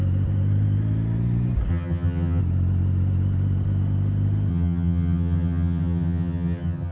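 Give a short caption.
Triumph Tiger 1050's three-cylinder engine under way.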